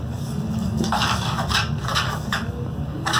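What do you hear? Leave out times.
Kittens playing with toys on a fabric play mat: scattered light rustles and clicks.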